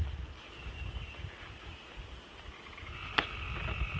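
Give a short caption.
Honeybees buzzing inside an opened log hive, while gloved hands handle the hive, with a few short scrapes and clicks.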